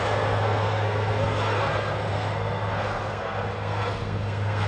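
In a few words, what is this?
aircraft engine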